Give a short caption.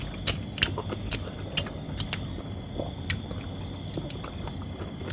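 Chewing and crunching of crispy grilled rat: scattered sharp crunches and mouth clicks.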